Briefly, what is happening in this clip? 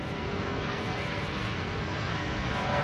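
Boeing 747-400's four jet engines on final approach, growing steadily louder as the airliner nears.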